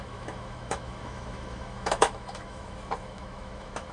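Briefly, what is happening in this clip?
Small plastic clicks and taps from the doors of a toy car being pried open by hand. There are a handful of sharp clicks.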